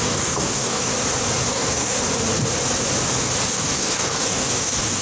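Steady rushing hiss, with honey bees buzzing around an open hive beneath it and a couple of faint knocks.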